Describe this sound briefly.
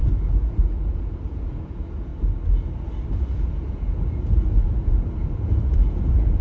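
Car driving along a road, heard from inside the cabin: a steady low rumble of tyres and engine, with a few faint brief ticks or knocks along the way.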